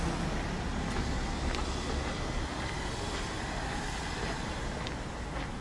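Road traffic noise: a steady rumble of cars that eases a little over the few seconds, with a few faint footsteps on paving stones near the end.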